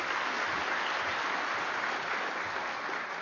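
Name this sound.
audience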